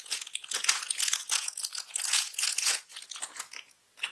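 Small plastic wrapper crinkling and crackling as it is pulled open and peeled off a squishy toy by hand. The crinkling thins out about three seconds in, and it is quiet briefly near the end.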